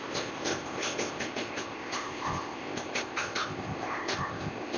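Stainless steel bowls and utensils clinking and knocking at irregular intervals, several sharp clicks a second, over a steady low background hum.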